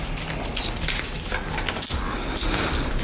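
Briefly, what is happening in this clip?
Paper banknotes being counted by hand: a few crisp flicks and snaps of the bills in two short clusters.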